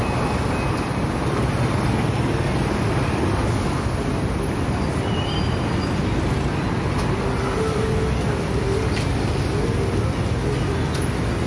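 Steady traffic noise of a busy city street, with cars and motorcycles running.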